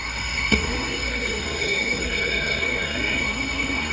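Enstrom F-28F helicopter's electric fuel boost pump switched on with a click about a second in, then running with a steady hum, with the mixture full rich and throttle open to prime the engine before start.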